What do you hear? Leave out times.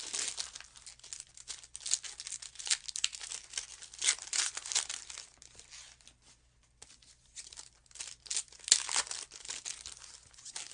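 Foil wrappers of 2019 Donruss Optic trading-card packs crinkling and tearing as they are ripped open by hand, in a string of irregular crackles.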